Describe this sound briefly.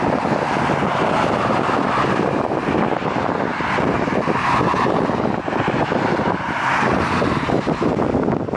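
Jet engines of an Aer Lingus twin-jet airliner running as it rolls along the runway, a steady rushing noise that swells and eases, mixed with wind buffeting the microphone.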